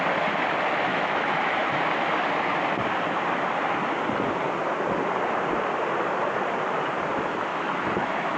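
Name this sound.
flowing water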